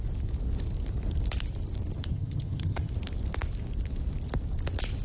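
Crackling fire: irregular sharp pops and snaps, several a second at times, over a steady low rumble.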